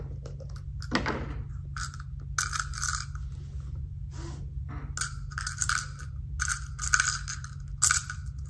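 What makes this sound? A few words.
pegs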